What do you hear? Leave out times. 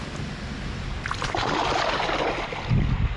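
Water sloshing at the river's edge.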